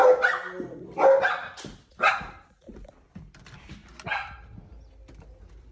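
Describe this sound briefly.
A dog barking repeatedly.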